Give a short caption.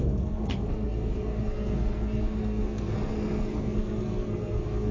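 EZ Pack rear-loader garbage truck running its packer cycle: the engine and hydraulics drone steadily at raised speed while the blade sweeps and compacts bagged trash in the hopper.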